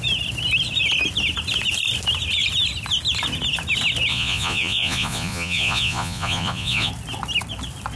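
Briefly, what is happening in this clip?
A brood of baby chicken chicks peeping continuously, many short high cheeps overlapping.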